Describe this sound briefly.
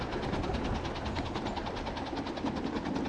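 Steady rumble and rattle of a 7½-inch gauge live-steam train's riding cars rolling along the track, with fine rapid clicking from the wheels and couplings.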